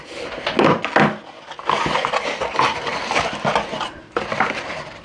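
Cardboard shipping box being handled: its flaps folded open and the packed item slid out, with two sharp knocks about a second in and then irregular cardboard scraping and rustling.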